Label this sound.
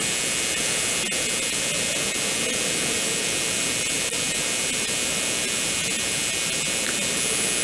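background hiss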